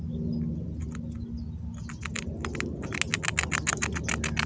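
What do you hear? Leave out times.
Fox squirrel gnawing the hard shell of a Brazil nut with its teeth.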